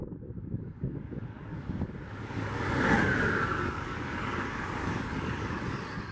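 Amtrak passenger train hauled by an ACS-64 electric locomotive passing at speed: a rushing roar of wheels on rail and air that swells as the locomotive arrives about two and a half seconds in, stays loud while the coaches go by, and falls away near the end as the last car passes.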